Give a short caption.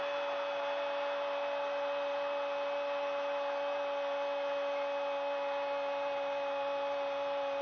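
A Spanish-language football commentator's goal call.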